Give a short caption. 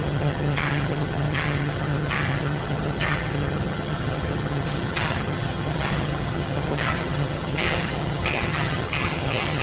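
Thermoforming machine running: a steady low hum with runs of short, sharp pneumatic bursts from its clamp frame's air fittings.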